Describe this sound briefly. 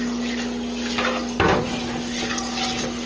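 Whole lentils being rubbed and swished by hand in water in a non-stick pot in a stainless steel sink.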